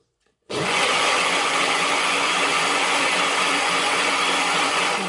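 Countertop blender blending soaked rice and water: it cuts off at the start, then under a second in switches back on, spins up with a rising pitch, runs steadily, and winds down with a falling pitch to a stop near the end.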